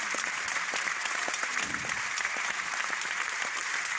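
Audience applauding: many hands clapping densely and steadily, with no break.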